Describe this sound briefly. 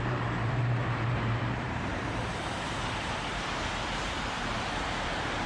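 Road traffic passing on a main road, tyres hissing on the wet surface.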